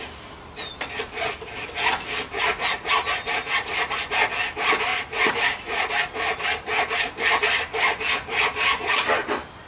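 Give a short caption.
Hand saw, likely the hacksaw, cutting through a wooden fence board in quick back-and-forth strokes.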